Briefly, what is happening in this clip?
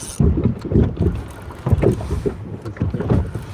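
A small boat rocking on the water.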